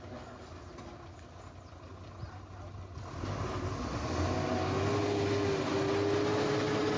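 Heavy goods lorry's diesel engine running under load, growing louder about halfway through with a steady whine over the rumble that sags in pitch near the end.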